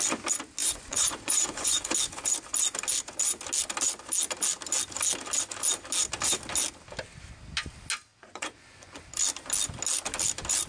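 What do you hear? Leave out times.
Socket ratchet on a long extension clicking rapidly and steadily as it backs out a 10 mm headlight mounting bolt.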